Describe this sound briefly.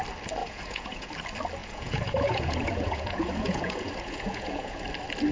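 Muffled underwater gurgling and bubbling, heard from inside a camera's underwater housing.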